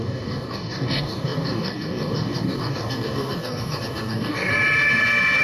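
Model steam locomotive's sound-unit whistle blowing one long, steady chord, starting about two-thirds of the way in, over a steady background murmur.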